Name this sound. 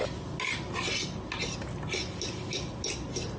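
slurping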